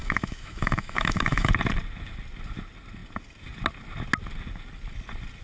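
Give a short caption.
Mountain bike riding down a dirt forest trail: tyres rolling over dirt and roots while the bike's chain and frame rattle and clack over bumps, in many sharp knocks with loudness surging and easing as the trail changes.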